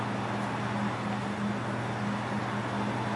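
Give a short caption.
Steady low machine hum with two held low tones under a rushing noise.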